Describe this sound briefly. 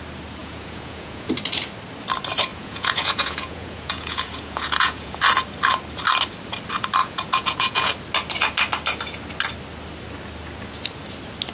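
Baked powder eyeshadow being scraped out of its compact with a metal spatula and crumbled into a bowl of slime base.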